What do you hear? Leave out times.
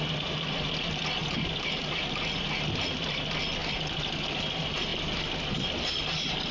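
Sea water lapping and splashing against a small motorboat's hull.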